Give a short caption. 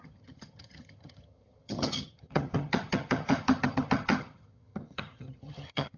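A steel chisel on wood, knocking and prying a glued-up wooden block free of its clamping frame. It makes a string of sharp knocks with a few short rapid rattling runs of strokes.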